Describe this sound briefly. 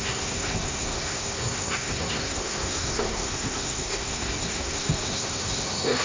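Steady, high-pitched drone of an insect chorus, with a few faint scattered clicks.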